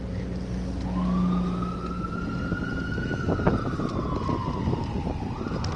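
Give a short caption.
Emergency vehicle siren: one long wail that rises, holds and slowly falls.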